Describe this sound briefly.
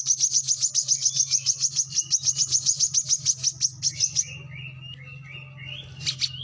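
Male brown-throated sunbird singing.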